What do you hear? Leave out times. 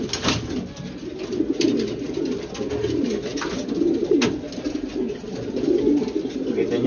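Domestic pigeons cooing continuously, many calls overlapping in a low, wavering chorus.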